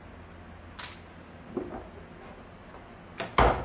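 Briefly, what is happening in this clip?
Several short knocks and clunks of a Rowenta Compact Power Cyclonic vacuum cleaner's parts being handled as it is taken apart.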